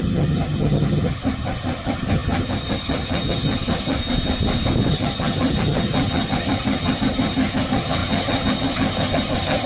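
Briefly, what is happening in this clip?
Narrow-gauge steam locomotive hauling a passenger train past, its exhaust and the wheels on the rails getting louder as it draws near.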